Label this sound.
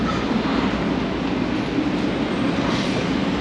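street traffic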